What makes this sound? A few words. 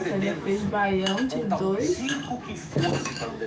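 serving spoon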